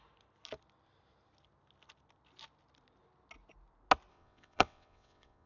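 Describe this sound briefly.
Axe chopping a notch into a birch log that rests on a wooden chopping stump.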